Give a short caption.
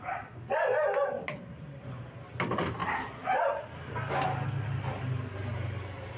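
A dog barking repeatedly in short bursts and clusters, with a few clicks of a wooden spoon scraping a wok.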